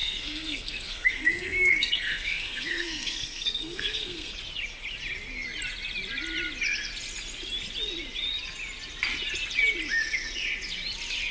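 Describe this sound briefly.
Outdoor birdsong: several songbirds singing and chirping.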